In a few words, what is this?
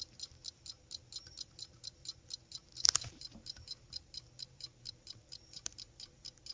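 pocket watch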